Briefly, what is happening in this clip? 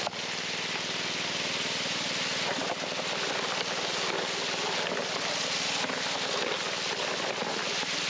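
Small engine-driven water pump running steadily, feeding a highbanker sluice, with water gushing from the spray bar onto the grizzly and washing through the gravel. A few brief knocks of material and buckets.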